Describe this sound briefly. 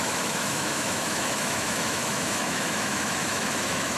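Kubota tractor's diesel engine and the shaft-driven threshing machinery of a pull-type combine running steadily together while harvesting rice.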